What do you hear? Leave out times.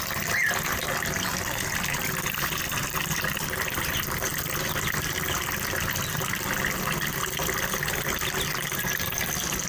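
Young Muscovy ducklings peeping.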